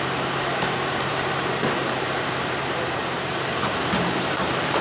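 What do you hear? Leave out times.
Steady low mechanical hum from the standing circus train, with scattered sharp knocks of hooves on the wooden loading ramp.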